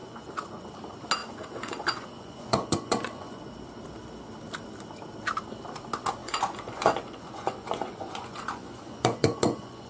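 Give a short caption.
Eggs cracked one after another against the rim of a glass bowl.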